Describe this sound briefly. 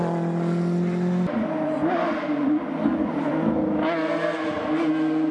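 Rally cars at full throttle, one after another, their engine pitch climbing and dropping again and again through gear changes and lifts for corners.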